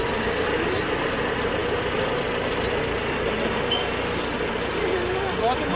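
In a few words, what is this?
tractor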